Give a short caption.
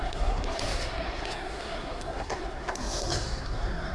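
Electric bicycle rolling along an asphalt road. There is a low rumble of wind and road noise, with scattered light clicks and rattles.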